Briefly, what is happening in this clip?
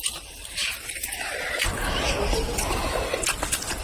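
Close-up eating sounds: wet, irregular clicks and smacks of chewing, and fingers squishing and mixing rice on a plate.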